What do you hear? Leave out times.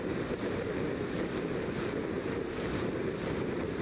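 Twin propeller motors of a Nitroplanes Grand Cruiser RC plane in flight, heard from a camera on the airframe: a loud, steady drone mixed with airflow rush.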